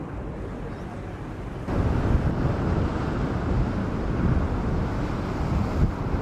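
Steady rushing outdoor noise, like wind or surf, with no clear tones. It jumps louder all at once about one and a half seconds in.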